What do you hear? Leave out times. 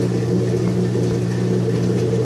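Steady electrical hum of reef-aquarium pumps running.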